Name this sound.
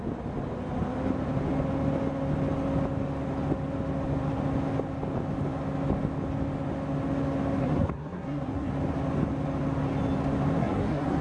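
boat engine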